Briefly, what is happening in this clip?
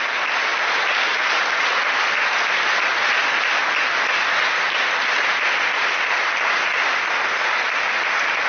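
Concert audience applauding, breaking out all at once and holding steady and full.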